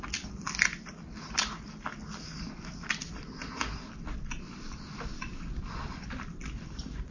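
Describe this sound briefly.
Close-miked chewing and wet mouth smacks of a man eating rice and chicken curry by hand, with scattered sharp clicks.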